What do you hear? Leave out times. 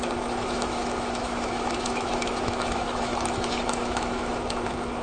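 Hot milk-and-cheese mixture pouring into a saucepan of butter-and-flour roux while a wooden spoon stirs it in, a steady wet sloshing with many small clicks.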